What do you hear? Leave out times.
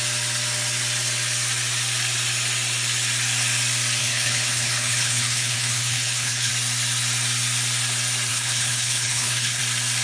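Vibratory bowl feeder running steadily: a constant low electromagnetic hum with a dense, even rattling hiss of metal washers shaking along its spiral track.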